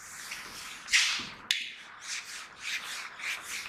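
Whiteboard duster wiping marker off a whiteboard. One long loud wipe about a second in, a sharp tap just after, then quick back-and-forth rubbing strokes about three a second.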